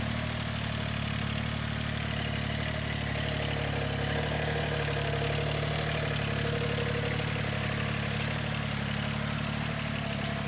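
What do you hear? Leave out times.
Engine of a large Yanmar ten-row riding rice transplanter running steadily while it plants. Its pitch dips and recovers a few times.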